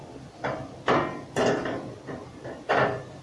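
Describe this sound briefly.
Irregular knocks and clunks, like something wooden being moved or shut, about a dozen in all.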